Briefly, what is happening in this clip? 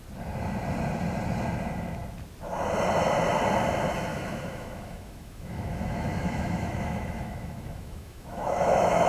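A person breathing slowly and audibly while holding a deep standing forward fold, with long in-breaths and out-breaths alternating, about four full breaths.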